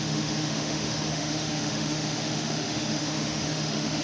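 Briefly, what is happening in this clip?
Steady machine drone: a low, even hum under a constant hiss, with no change in pitch or level.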